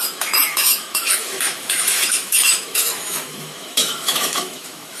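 Stainless-steel spoon and ladle clinking and scraping against a steel cup and a steel pot as roasted nuts are spooned in and the payasam is stirred: many short, irregular clinks.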